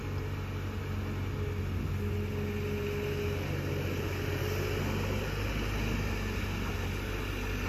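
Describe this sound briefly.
Kobelco crawler excavator's diesel engine running steadily while it digs.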